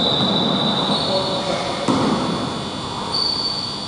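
Indoor basketball game ambience on a gym court: players' voices and movement, with scattered knocks and a steady high-pitched tone.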